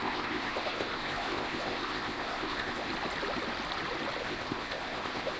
種瓜坑溪, 成功里 - Stream sound
In a small stream
28 April 2016, 10:20